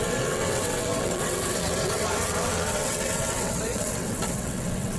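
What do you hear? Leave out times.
Shawarma wrap sizzling on a gas flat-top griddle over a steady kitchen hum.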